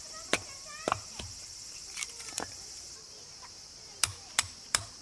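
Insects chirring in a steady high drone, with sharp knocks that become a quick regular run of about two or three a second near the end.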